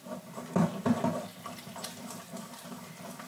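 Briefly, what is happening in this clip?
A wire whisk beating thin waffle batter in a stainless steel bowl. A few knocks come first.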